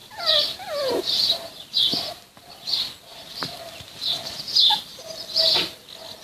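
A young puppy and kitten play-fighting, with short, high squeaky cries and whines, some falling in pitch, repeating about once or twice a second.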